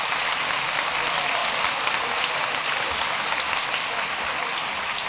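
Audience applauding: dense, steady clapping from many hands, easing slightly near the end.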